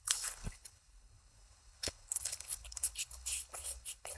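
Blue masking tape being handled and pressed down by hand onto a circuit board: soft crinkling and rubbing, with a sharper crackle about a third of a second in.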